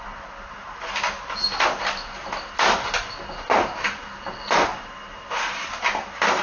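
Irregular light knocks and scuffs, about a dozen over six seconds; the sharpest three come about a second apart near the middle, the first of them the loudest.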